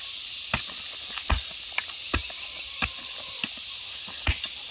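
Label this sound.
hand tool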